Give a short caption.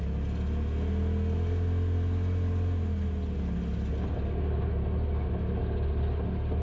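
Polaris RZR Pro XP side-by-side's twin-cylinder engine droning steadily as it drives along a rough dirt trail.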